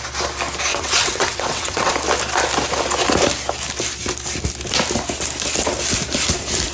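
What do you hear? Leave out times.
A rolled diamond painting canvas with a clear plastic cover being unrolled and handled: irregular crinkling and rustling with scattered crackles.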